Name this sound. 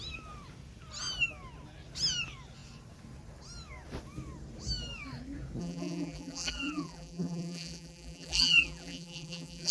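kitten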